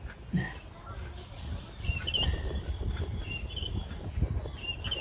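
Mallard ducks feeding on grass, with soft scattered pecking and pattering, a few faint short high chirps, and a low rumble underneath.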